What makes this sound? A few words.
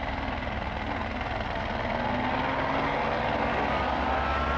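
rally car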